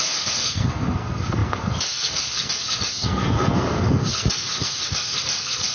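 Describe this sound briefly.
Air-over-hydraulic pump driving a bottle jack: a steady loud compressed-air hiss with a fast regular pulsing. A few times the hiss thins and a lower rumble comes through.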